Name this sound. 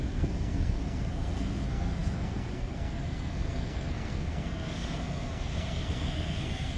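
bus engine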